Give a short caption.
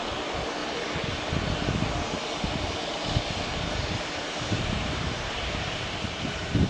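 Airbus A320neo's twin turbofan engines at takeoff power as the airliner rolls down the runway.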